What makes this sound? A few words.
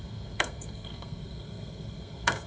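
computer mouse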